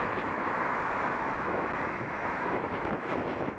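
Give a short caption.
Steady rush of wind on the microphone while moving along, mixed with the noise of road traffic running beside the path.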